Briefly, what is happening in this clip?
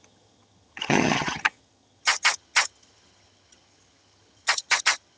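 Small red two-stroke chainsaw being pull-started: four pulls of the starter cord, each a short whirr of the engine turning over without catching.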